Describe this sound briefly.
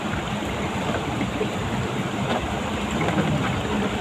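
Steady rush of shallow stream water running between rocks, with a few faint clicks.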